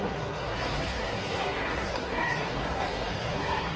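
Roller skates rolling and knocking on a hard indoor floor, with voices of players and spectators echoing around a large hall.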